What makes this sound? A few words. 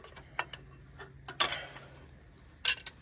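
hand tools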